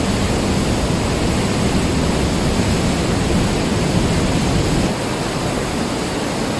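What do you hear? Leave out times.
Weissbach mountain stream rushing through a narrow limestone gorge, a steady loud noise of churning water.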